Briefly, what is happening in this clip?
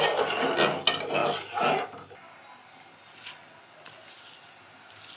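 Food being mixed.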